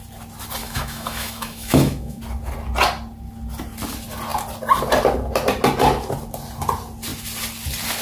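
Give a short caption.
Handling and unpacking of a small cardboard headlamp box: scattered clicks and taps of the flaps and card.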